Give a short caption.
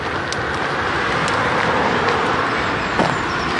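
A car passing on the road.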